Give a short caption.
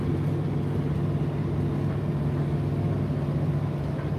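Indesit IDC8T3 condenser tumble dryer running steadily just after being switched on at the timer dial: the drum motor and fan hum with a steady low tone.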